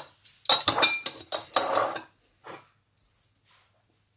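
Metal kitchen tongs clicking shut and clinking against a ribbed glass jar while shredded red cabbage is dropped in. Several quick clinks come in the first two seconds, one with a short glassy ring, then only a few faint taps.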